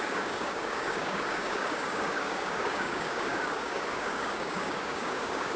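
Steady rushing outdoor noise with no distinct events in it.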